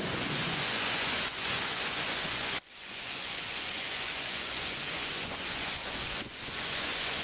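Steady rush of storm wind and rain around a car, with wind buffeting the microphone. The noise cuts off abruptly about two and a half seconds in, then carries on a little quieter.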